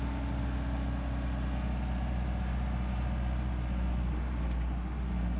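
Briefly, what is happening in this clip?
Wacker Neuson 901s skid steer's diesel engine running steadily, heard from inside the operator's cab while the machine drives.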